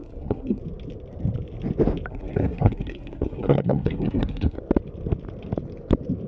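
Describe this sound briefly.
Underwater sound from a submerged camera in a waterproof housing: muffled gurgling water with irregular knocks and thumps.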